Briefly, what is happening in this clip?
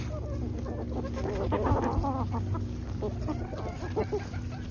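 Backyard chickens clucking in many short, repeated calls.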